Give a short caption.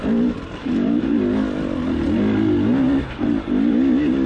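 Off-road dirt bike engine being ridden hard, revving up and down with the throttle.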